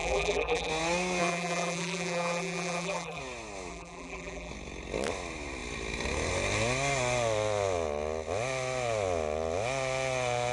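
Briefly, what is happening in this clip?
Stihl MS 290 Farm Boss two-stroke chainsaw cutting through a log, its engine pitch rising and falling again and again as the throttle is worked and the chain bites into the wood.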